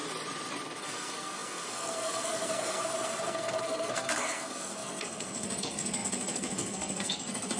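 Steady hum of running workshop machinery with a few sharp metal-on-metal clinks. About two-thirds of the way through, the hum changes to a higher, thinner whine with light rattling.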